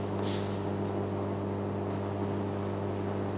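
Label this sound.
mains hum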